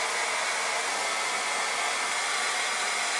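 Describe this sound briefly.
Handheld hair dryer blowing steadily, with a faint steady whine.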